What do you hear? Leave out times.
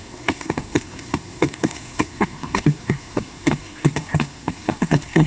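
Quail pecking grain off a flat trap platform.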